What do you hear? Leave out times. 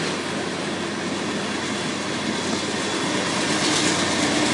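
Freight train of tank cars and boxcars rolling past close by.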